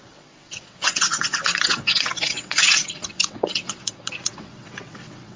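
Dense crackling and rustling with many sharp clicks starting about half a second in and lasting about four seconds, then dying down to a faint low hum.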